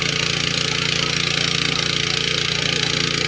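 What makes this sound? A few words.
engine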